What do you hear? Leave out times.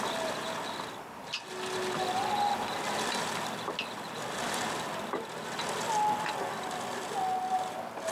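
Paravane outrigger rigging as the outrigger pole is hauled back up on its control line: short squeaks from the lines and blocks with scattered clicks.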